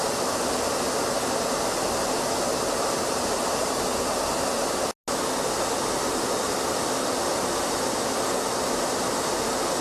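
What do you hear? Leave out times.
Steady rushing roar of aircraft in flight, jet engine and airflow noise with no changes in pitch.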